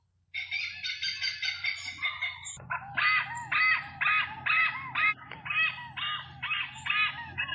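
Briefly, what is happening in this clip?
Hornbills calling.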